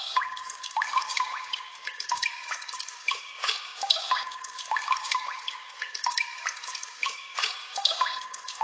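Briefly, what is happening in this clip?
Water dripping into water.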